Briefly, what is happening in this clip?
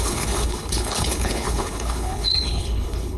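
Backyard birds: short high chirps now and then.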